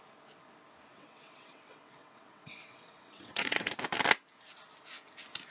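A deck of tarot cards being shuffled by hand: quiet at first, then a quick, dense rustle of cards lasting under a second about three and a half seconds in, followed by a few short card clicks and slaps.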